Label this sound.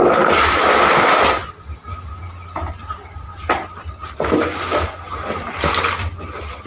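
packaging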